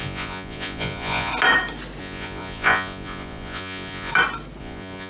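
Three sharp clinks of a ceramic plate knocked against the tabletop, about a second and a half apart, as a filled flatbread wrap is rolled on it. A faint rustle of the wrap comes just before the first clink.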